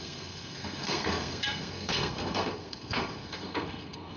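A run of irregular knocks and clanks, about seven over four seconds, from handling tools and metal conduit on a corrugated metal roof.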